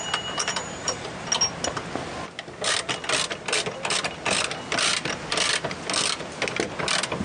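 A hand socket ratchet run in quick clicking strokes, about three a second, from about two and a half seconds in, spinning a nut up a transmission mount bolt; faint metallic clicks of the socket being fitted come first.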